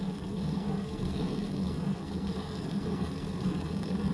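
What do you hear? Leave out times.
Wind rushing over a bicycle-mounted action camera's microphone, with tyre and road noise, getting stronger and brighter as the bike gathers speed downhill.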